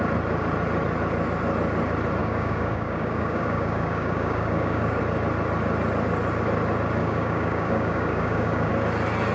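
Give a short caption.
Narrowboat diesel engines running at a steady low, even hum.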